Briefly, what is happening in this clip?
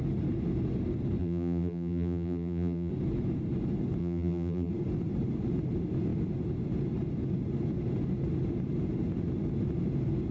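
Steady in-flight cabin noise of a jet airliner heard at a window seat: a constant low rumble of engines and airflow.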